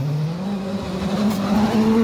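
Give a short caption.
Rally car engine revving hard through repeated gear changes, its pitch climbing and dropping, with a hiss of gravel from the tyres as it passes close.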